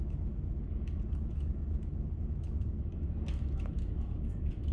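Star Ferry's engine running with a steady low drone, with scattered light clicks and creaks over it.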